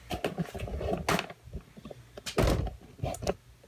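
Handling noise as the camera is picked up and moved: a string of clicks and knocks, with a sharp strike a little over a second in and the loudest thud about two and a half seconds in.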